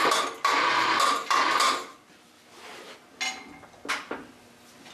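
Steel chain clattering and clinking as a chain hoist lifts a hydraulic cylinder rod a little higher, for about two seconds, followed by a few light metal clinks.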